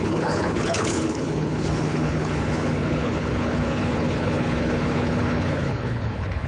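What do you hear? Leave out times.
Kobelco SK350-8 excavator's diesel engine running steadily.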